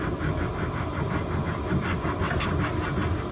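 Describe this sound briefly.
Carbon steel pocketknife blade (1095 steel) drawn in repeated strokes across a Shapton Glass whetstone, a soft continuous scraping and rasping.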